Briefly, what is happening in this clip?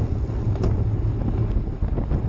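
Wind buffeting the microphone of a GoPro riding on a moving road bicycle: a loud, steady, low rumble.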